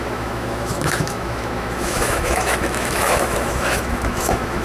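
Handling noise from unpacking kit parts out of a cardboard box with foam packing: a sharp knock about a second in as a part is set down, then rustling and crinkling of packaging, and another light knock near the end.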